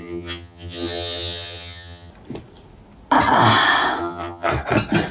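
A person breathing out twice close to the microphone, each airy breath lasting about a second and the first fading away, with a few small mouth clicks near the end.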